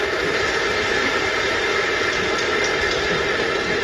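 Low, steady, even background noise of a televised ballpark's crowd ambience, heard through a TV speaker.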